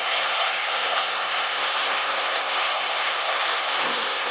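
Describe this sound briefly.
Steam locomotive blowing off steam.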